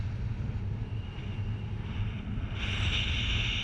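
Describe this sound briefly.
Airflow in paraglider flight buffeting a GoPro's microphone.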